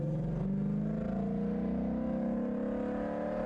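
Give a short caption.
Car engine breathing through Kooks 1-7/8" long-tube headers with the resonator and muffler deleted.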